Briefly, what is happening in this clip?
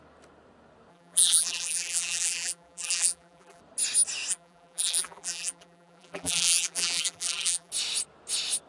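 Nestlings in a nest box giving harsh, hissy begging calls.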